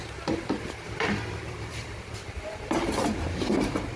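Plastic air filter box and ribbed rubber intake duct being handled and set down: a few separate knocks and clunks with some rubbing and rattling in between.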